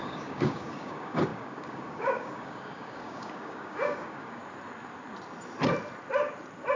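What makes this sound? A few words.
dog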